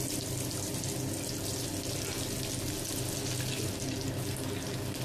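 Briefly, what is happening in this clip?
Breadcrumb-coated paneer nuggets deep-frying in hot oil in a kadai: a steady sizzle and crackle of bubbling oil.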